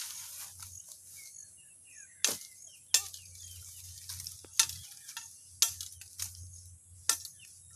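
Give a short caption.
Bolo knife chopping at thin bamboo branches.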